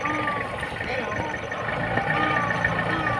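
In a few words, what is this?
engine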